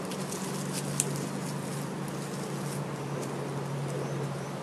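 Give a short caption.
Small wood fire crackling in a compact rocket stove, with scattered sharp snaps and ticks, over a steady low hum.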